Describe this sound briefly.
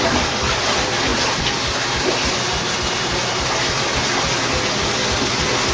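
Water rushing steadily into a filled bathtub, an even, unbroken hiss of water.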